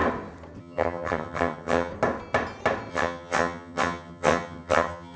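Hammer driving nails through wire mesh into a wooden frame rail: steady repeated blows about three a second, with a brief pause about half a second in.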